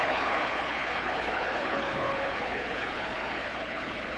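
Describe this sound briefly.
Audience applauding.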